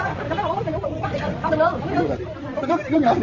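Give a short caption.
People chattering and talking over one another.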